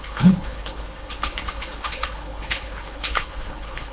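Typing on a computer keyboard: about ten irregular key clicks, with one louder, heavier thump about half a second in, over a faint steady hum.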